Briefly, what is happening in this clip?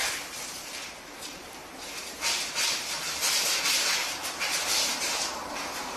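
Kitten hissing in several short breathy bursts while play-biting and pawing at a hand.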